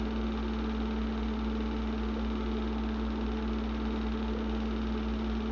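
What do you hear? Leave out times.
Film projector running: a steady mechanical drone of its motor and fan, with an even low hum and a strong steady tone that do not change.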